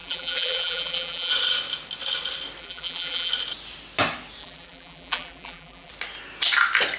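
Dry rolled oats poured into a plastic blender beaker, a dense rattling patter lasting about three seconds. Then a sharp knock and a run of light clicks and taps as an egg is cracked and added.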